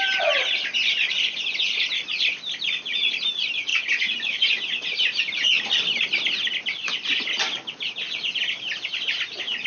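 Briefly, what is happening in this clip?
A flock of young chicks peeping constantly, many high, short calls overlapping.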